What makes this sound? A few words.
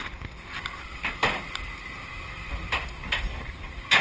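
boat at sea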